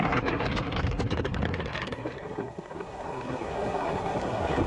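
Road rumble and wind noise from a moving vehicle, with wind hitting the microphone and a spell of rapid crackling in the first two seconds.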